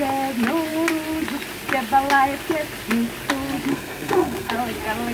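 A girl and a woman chanting a sung clapping-game rhyme in step-wise held notes, with sharp hand claps on the beat roughly every half second.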